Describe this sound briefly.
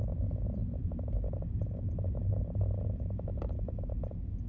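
Road noise heard from inside a moving car in town traffic: a steady low rumble of engine and tyres, with scattered small knocks and rattles.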